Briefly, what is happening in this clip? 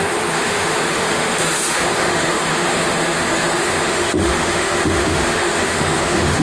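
A steady background hum.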